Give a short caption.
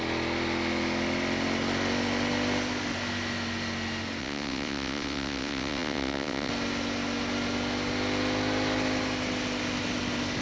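Aprilia Tuono motorcycle engine under way, heard from a camera on the bike over a rush of wind noise.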